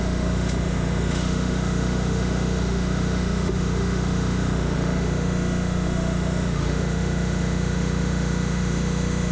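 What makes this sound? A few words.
log splitter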